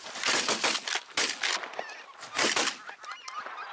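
A flock of geese flying low over decoys, honking and calling, with several loud, harsh blasts cutting across the calling, about half a second in, at about a second and a half, and again near three seconds.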